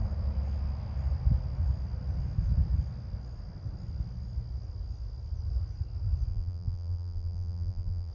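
Crickets singing as one steady high-pitched drone, over a low, uneven rumble.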